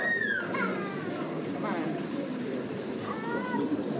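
Background chatter of visitors, with a high-pitched voice calling out in a long rise-and-fall in the first second, followed by shorter falling calls and a few more brief calls near the end.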